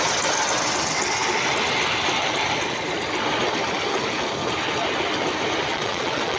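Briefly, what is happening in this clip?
Electric-motor-driven water pump running steadily, pumping pond water out through a pipe into the next pond.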